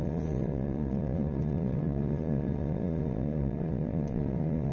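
Airbus A320 jet engines heard from inside the cabin during the climb after takeoff: a steady, even drone with a strong low hum and several steady tones above it.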